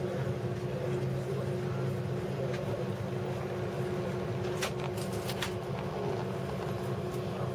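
Steady droning hum inside the cabin of an Airbus A330-300 standing at the stand before take-off, with a few light clicks around the middle.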